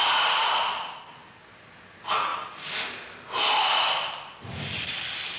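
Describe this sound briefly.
Forced, controlled breathing of a karateka performing Goju-ryu Sanchin kata.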